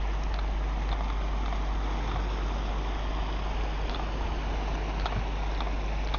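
Steady rush of white water pouring through an artificial slalom canoe course, with a constant low rumble underneath.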